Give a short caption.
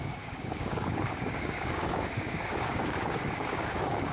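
Sea waves breaking and washing on the shore, with wind buffeting the microphone.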